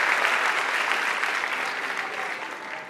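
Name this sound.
applause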